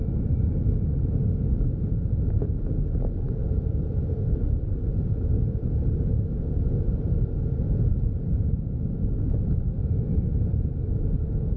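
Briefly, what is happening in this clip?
Steady low rumble of a car driving along a paved road: engine, tyre and wind noise.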